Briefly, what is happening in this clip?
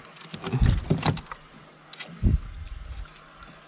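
A few dull bumps and low rumbles from handling gear inside a small wooden boat.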